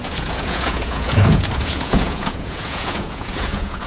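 Three-week-old puppies scrabbling about on sheets of newspaper, the paper rustling and crinkling in quick irregular bursts. A soft, low puppy grunt comes about one and a half seconds in.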